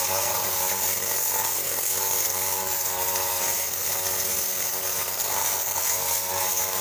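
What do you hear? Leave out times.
Backpack brush cutter's two-stroke engine running steadily at high speed while its blade cuts grass and weeds. The pitch wavers slightly as it works.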